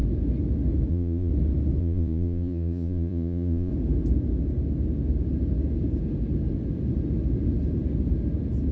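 Steady low rumble inside the cabin of an Airbus A319-115 climbing after takeoff: its CFM56 turbofan engines and the airflow over the airframe, with a faint steady whine above the rumble.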